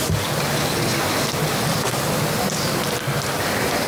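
Audience applauding steadily, a dense even patter of many hands clapping.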